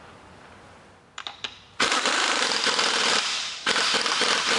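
Impact wrench hammering rapidly as it runs the 24 mm nut down onto the strut shaft, fastening the top mount to the front spring and strut assembly. A few light clicks come first, then about two seconds of hammering, a brief break, and a second run.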